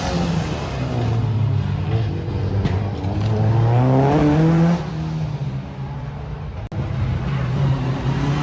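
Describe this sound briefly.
Stage rally cars driven hard past the fence, engines revving high and dropping through gear changes, the pitch climbing and falling over and over as each car goes by.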